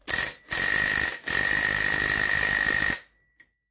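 Cordless AEG impact driver hammering in three bursts, each a dense rattle with a steady high ring, the longest about two seconds, on a chainsaw clutch nut that does not come loose; it is held by factory Loctite.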